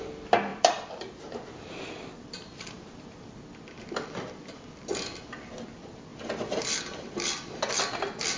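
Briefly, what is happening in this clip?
Irregular metal clicks, clinks and scrapes of a screwdriver and needle-nose pliers working on the steel mixer chassis. The pliers hold a broken-loose nut behind the tab while an oversized screw is backed out. Several sharper metallic knocks stand out along the way.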